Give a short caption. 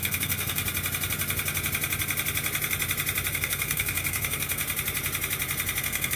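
The air-driven pump of a 12-ton air/hydraulic bottle jack runs with a fast, steady chatter as it pumps hydraulic fluid to raise a motorcycle lift.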